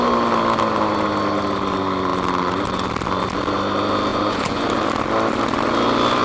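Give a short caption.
Kawasaki KSR110 single-cylinder four-stroke, bored out to 185 cc with a four-valve head, running hard at high revs through a lap.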